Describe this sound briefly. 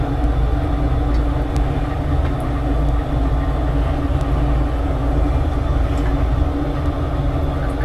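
Steady low rumble and hum, unchanging throughout.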